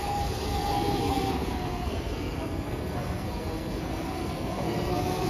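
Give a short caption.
Go-kart engines running round a wet track, their pitch rising and falling as karts come past and move away.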